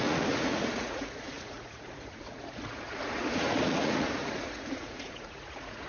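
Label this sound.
ocean waves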